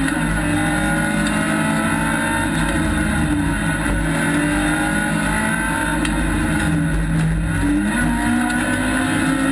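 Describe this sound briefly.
Honda Civic rally car's engine heard from inside the cabin under hard acceleration, the revs climbing and dropping back again and again through gear changes, over constant road and tyre noise.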